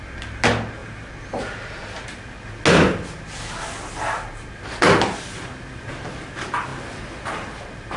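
A few separate knocks on a timber workbench top as a hand comes down on it and a phone is set down on it. The loudest knock is about two and a half seconds in, and the sound stops abruptly shortly before the end.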